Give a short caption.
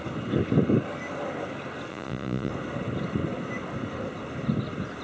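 Wind buffeting the microphone in uneven low gusts, with a Cessna 152's engine faint beneath it as the plane lands at low power.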